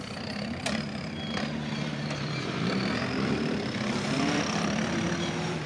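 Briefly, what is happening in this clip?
Land Rover Defender 90 engine running at low revs, pulling the truck through deep cross-axle ruts.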